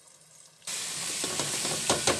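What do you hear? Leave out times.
Sliced onions frying in oil in a stainless steel pot and being stirred with a spatula.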